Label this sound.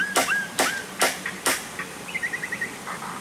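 hammer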